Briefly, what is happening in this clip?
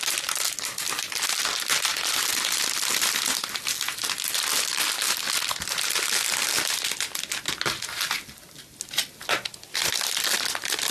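Plastic packaging crinkling and rustling in the hands while a plastic mailer bag is torn open and the necklace in its clear polybag is pulled out.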